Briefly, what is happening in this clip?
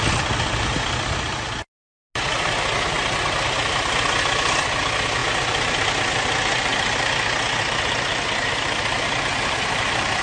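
Detroit DD15 inline-six diesel idling steadily, heard close up in the open engine bay.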